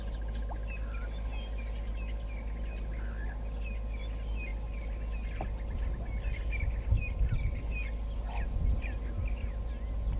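Several birds calling with short chirps and a quick trill, over a low rumble that turns uneven and a little louder from about six seconds in.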